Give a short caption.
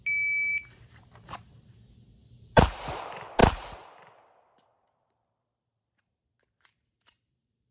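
Shot-timer beep.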